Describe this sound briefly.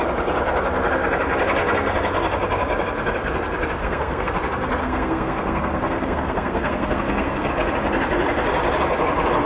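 Steam locomotive hauling a passenger train up a gradient, its exhaust and the train's running growing louder as it approaches.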